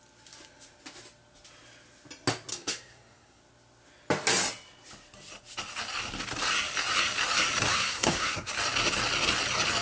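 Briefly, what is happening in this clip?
Wooden surikogi pestle grinding sesame into a moist paste against the ridged inside of a ceramic suribachi mortar.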